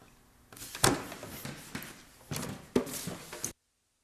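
A wooden-and-metal chair being pushed back and handled as someone gets up from a table: a few sharp knocks and scrapes with shuffling steps, and the sound cuts out completely for a moment near the end.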